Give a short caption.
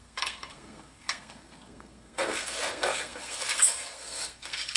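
Plastic toy train cars clicking and knocking as they are handled and turned over, in scattered short taps.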